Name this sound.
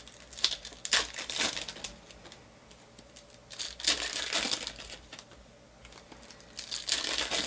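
card pack wrapper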